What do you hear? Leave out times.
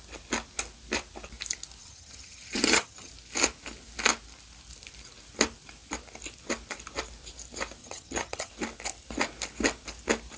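Close-miked biting and chewing of rice-free gimbap: seaweed wrapped around egg, raw cucumber, carrot and pickled radish, giving a steady run of crisp crunches.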